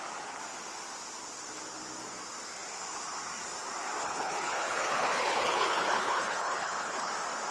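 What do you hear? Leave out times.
Road traffic passing by: about four vehicles go past one after another, each rising and fading as a rush of engine and tyre noise, the loudest one late on.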